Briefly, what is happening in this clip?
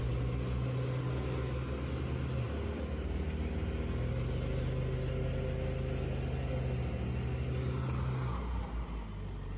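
Motorhome and Land Rover Defender engines running while a winch pulls the stuck motorhome through mud.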